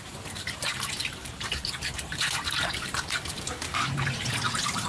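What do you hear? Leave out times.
Hands washing raw squid in a plastic basin of water.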